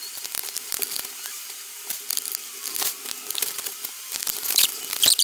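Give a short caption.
Small clicks, taps and scrapes of a DJI Air Unit being reassembled by hand, its circuit board and small parts fitted back into the finned metal casing. The clicks come irregularly.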